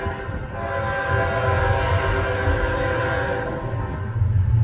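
CN 3818 diesel locomotive's air horn blowing a chord of several steady notes for the grade crossing, in long blasts that fade briefly about four seconds in and then sound louder again. A low diesel rumble runs under it.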